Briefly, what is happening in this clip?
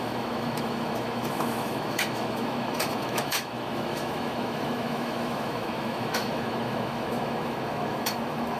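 Steady cabin noise inside a Shinkansen passenger car.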